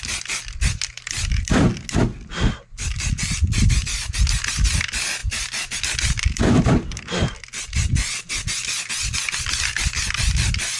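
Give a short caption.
Aerosol spray-paint cans hissing in long sprays with short breaks, over knocks and rubbing of paper and cans being handled on the board. Before the spraying starts, paper rubs and scrapes as the stencil comes off.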